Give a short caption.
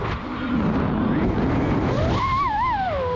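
FPV freestyle quadcopter's brushless motors whining.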